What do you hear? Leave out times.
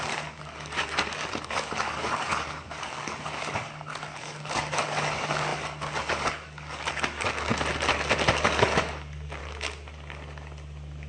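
A plastic zip-top bag of chicken in a yogurt marinade crinkling and rustling as it is handled, squeezed and pressed on a countertop.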